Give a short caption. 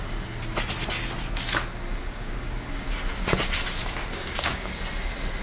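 Pages of a large paperback book being turned one after another, each turn a brief papery flap or swish, about six in all, over a low steady hum.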